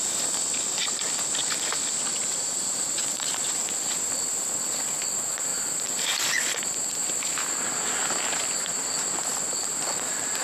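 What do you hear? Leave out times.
Stick fire built as a teepee burning and crackling.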